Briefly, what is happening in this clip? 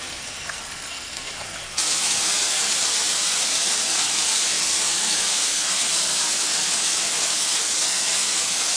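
A stream trickling and running.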